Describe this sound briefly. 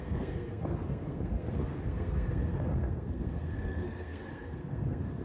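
Two electric trains passing close.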